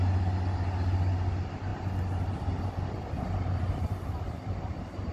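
Diesel locomotive engine running as a train approaches in the distance: a steady low hum.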